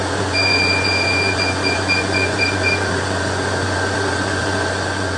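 IPL/SHR hair-removal machine in SHR mode beeping as the handpiece fires: one longer high beep about half a second in, then quick short beeps, about four a second, for a couple of seconds. The machine's steady hum runs underneath.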